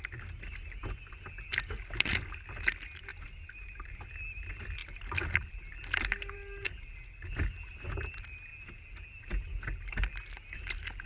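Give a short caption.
Water rushing and slapping along the hull of a radio-controlled IOM racing yacht, heard from close on its deck, with a heavy low rumble and many short knocks of spray and chop.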